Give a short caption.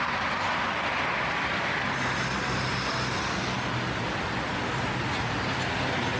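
Steady road traffic noise.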